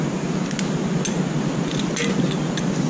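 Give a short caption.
Tree-climbing gear in use: a stretch of rustling as the climber comes down the rope.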